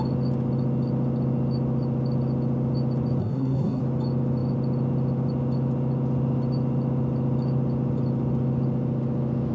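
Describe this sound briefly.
Scania R450 truck's 13-litre six-cylinder diesel engine running at a steady speed, heard from inside the cab while cruising. A faint, regular ticking goes on above the engine sound.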